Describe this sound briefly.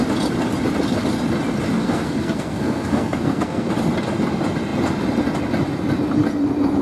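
A steam-hauled goods train of four-wheeled vans and wagons running past, wheels clattering over the rail joints in a dense rapid rattle.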